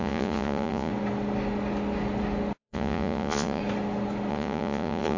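A steady low electrical hum, cut off completely for a moment a little before three seconds in, with two faint sharp clicks, the first about three and a half seconds in and the second near the end.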